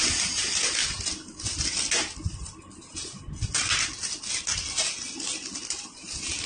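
Plastic packaging crinkling and rustling as a wrapped tripod is unwrapped by hand, with a sharp crackle about two seconds in.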